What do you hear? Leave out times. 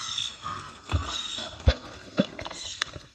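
Harsh bird calls repeated throughout, with a few sharp knocks on wood from raccoons feeding on a log feeder.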